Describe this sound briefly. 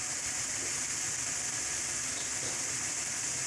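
Batter-coated stuffed squid deep-frying in a basket in hot oil, the oil sizzling and bubbling steadily. A steady low hum runs underneath.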